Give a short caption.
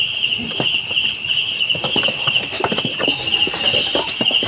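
Crickets chirping steadily in a fast, even pulsing trill.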